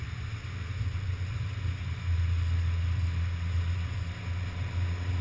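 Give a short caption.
A car driving, heard from a camera mounted outside on its body: a steady rumble of wind and road noise.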